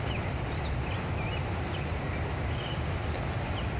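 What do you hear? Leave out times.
Steady wind rumble on the microphone.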